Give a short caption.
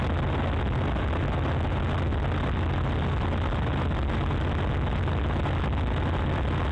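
Ultralight aircraft engine and propeller running at a steady cruise setting, heard from inside the cockpit: a loud, unchanging drone.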